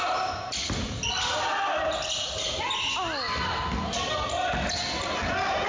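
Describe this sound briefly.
Sounds of a youth basketball game in a gym.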